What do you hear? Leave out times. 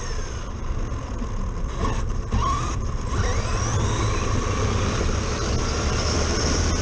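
Traxxas Slash RC truck's electric motor and drivetrain whining up and down through repeated bursts of acceleration and slowing, heard from a camera on the truck itself, over constant rumble and rushing noise from the road.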